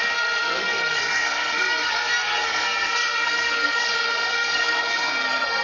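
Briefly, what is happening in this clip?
A loud continuous drone of several steady tones sounding together, like horns held without a break, with a faint voice underneath.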